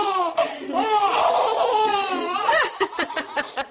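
A baby laughing hard in long, high-pitched squeals, breaking up a little before three seconds in into a quick run of short bursts of laughter.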